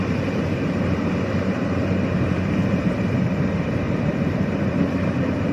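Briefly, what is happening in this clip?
Compact rice combine harvester's diesel engine and threshing machinery running steadily while it cuts rice.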